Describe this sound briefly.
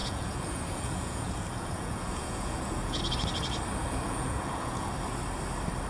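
Outdoor ambience: a low wind rumble on the microphone.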